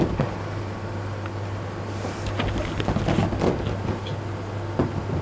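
Kittens scrambling over a satin-draped couch: scattered soft taps and rustles of paws and claws on the slippery fabric, busiest in the middle, over a steady low hum.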